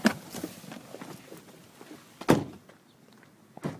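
A car door shut with a loud thump about two and a half seconds in, between rustling and handling noise, with a second, sharper knock near the end as the person walks off.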